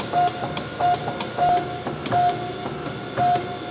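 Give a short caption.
Power hammer forging a red-hot dagger blade between its dies.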